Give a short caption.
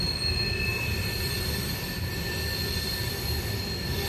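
Tank cars of a long freight train rolling past on a tight curve: a steady low rumble of steel wheels on rail, with wheel squeal at several high pitches that comes and goes.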